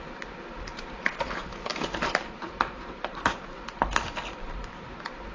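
Plastic blister packaging of a fishing lure being pried and peeled open by hand: an irregular run of sharp clicks and crinkling crackles.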